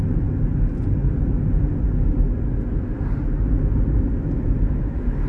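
A car driving on the road, heard from inside the cabin: a steady low engine and tyre rumble.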